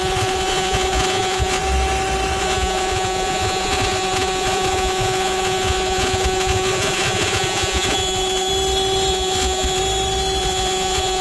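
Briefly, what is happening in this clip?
CNC router spindle milling a wooden sheet: a steady whine over a loud rush of cutting noise.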